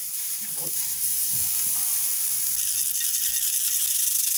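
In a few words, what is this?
sizzling meat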